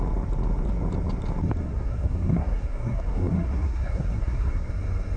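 Harley-Davidson motorcycle being ridden at full speed, its engine running under heavy wind buffeting on the microphone. The noise cuts off suddenly near the end.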